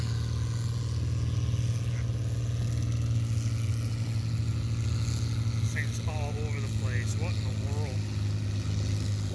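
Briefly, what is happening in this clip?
Farmall 560 tractor's six-cylinder engine running steadily under heavy load as it pulls a weight-transfer sled down the track.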